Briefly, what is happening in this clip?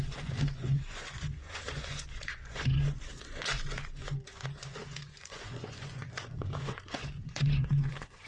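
Plastic bubble wrap crinkling and crackling in irregular bursts as hands unwrap a small diecast toy car from it.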